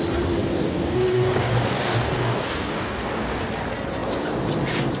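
Open-water noise from a sportfishing boat offshore: wind and water rushing, with a steady low hum underneath.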